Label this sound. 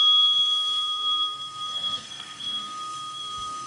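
bell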